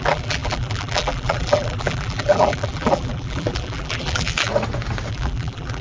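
Light clicks and rustles of a plastic towing-mirror assembly and its wiring harness being handled and fed into a pickup's door, with two louder clatters around the middle. A steady low hum runs underneath.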